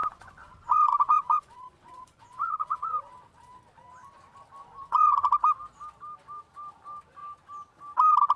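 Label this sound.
zebra dove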